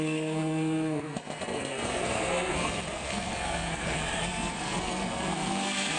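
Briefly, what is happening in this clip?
Turbocharged World Rally Cars, among them a Subaru Impreza WRC, passing one after another at racing speed on a tarmac stage, engines pulling hard and changing pitch in steps through gear changes. Several cars go by, each pass swelling loud for a moment.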